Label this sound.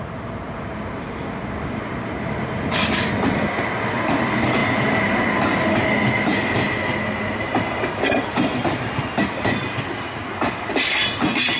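train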